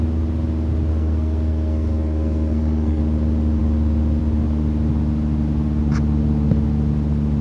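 A steady low mechanical hum with several held tones over a faint hiss, and a single short click about five and a half seconds in.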